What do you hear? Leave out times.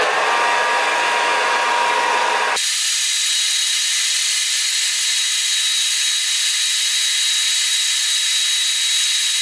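Hot air gun switched on.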